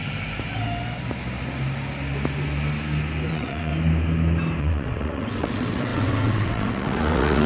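Motor vehicle engine running with a low, uneven rumble, and a high whine that falls in pitch about two and a half seconds in and another that rises again just after the middle.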